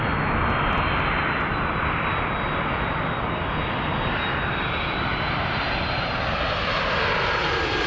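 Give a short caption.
Boeing 747-400 jet engines on final approach, growing louder as the jumbo jet closes in, with a steady high-pitched whine over the noise.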